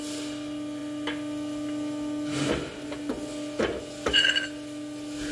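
A steady machine hum, with several metallic clanks that ring as a steel bar knocks against a steel machine bed and bending die, in the second half.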